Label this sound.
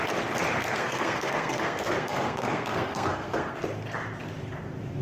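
applause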